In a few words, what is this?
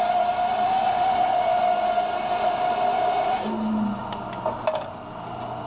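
bandsaw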